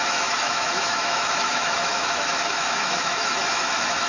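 Steam locomotive 777 Sir Lamiel, a Southern Railway King Arthur class, letting off steam in a loud, steady hiss with a steady whistling note running through it.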